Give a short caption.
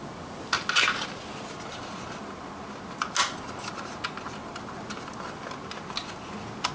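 Small clicks and taps of plastic model-kit parts being handled and set down on a workbench cutting mat.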